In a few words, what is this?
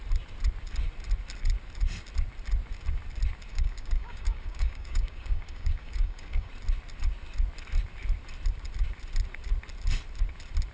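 footsteps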